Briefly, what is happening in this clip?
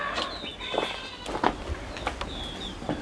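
An animal bleating.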